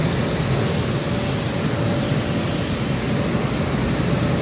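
Haas ST-10 CNC lathe running, flooding its work with coolant that sprays against the inside of the door window: a loud, steady wash of noise with a thin, steady high tone.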